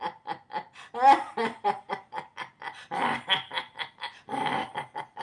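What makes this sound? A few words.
laughter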